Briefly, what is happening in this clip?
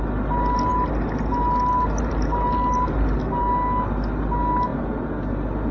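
Bobcat E42 mini excavator's diesel engine running steadily as the bucket and thumb work through brush.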